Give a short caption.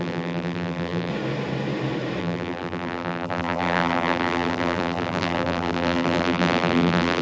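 Electric kettle heating up with a steady rushing rumble.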